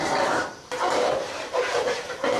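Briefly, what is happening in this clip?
Perforated metal spoon scraping and clinking against a metal pot while thick almond halwa is stirred: irregular strokes with a few sharp knocks.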